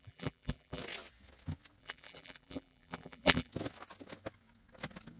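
Light knocks and clunks with a little rustling as household items are handled and set down on a wall shelf above a washer and dryer; the loudest knock comes about three and a half seconds in.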